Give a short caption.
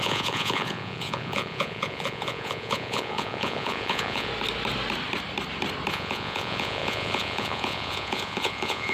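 Wire whisk beating a thick cream mixture in a stainless steel bowl, the wires clicking against the metal in a quick, even rhythm.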